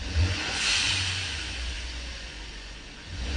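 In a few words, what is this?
blow-off valve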